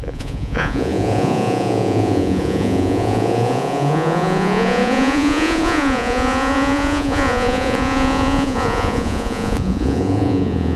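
Suzuki sport motorcycle engine accelerating hard from a stop, revs climbing and then dropping at each upshift several times through the gears, with wind and road noise.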